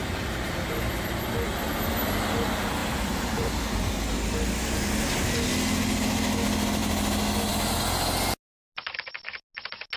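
Diesel truck and SUV engines running under load with tyres on snow, a steady dense noise with an engine tone that rises and holds from about halfway through; it cuts off abruptly near the end.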